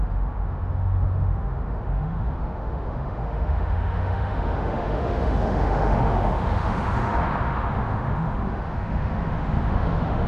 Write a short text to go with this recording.
These boys have been using the roads of Reading for practice during lockdown, often cruising around midnight and 5.30am. The racing went on for a couple of hours with other cars, vans, buses and trucks having to negotiate their way along the 'racetrack'. The exhausts on some cars exploding and back firing like fire crackers. Sony M10 with built-in mics.